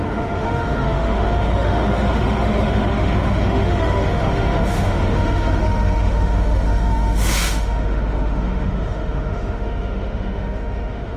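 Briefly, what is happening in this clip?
GB Railfreight Class 66 diesel locomotive, its EMD two-stroke V12 engine running, passing close while hauling a rake of LNER Mk4 coaches. A deep engine rumble with a steady whine over it builds to its loudest as the engine passes.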